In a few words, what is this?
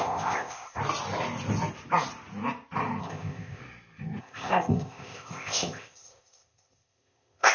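dog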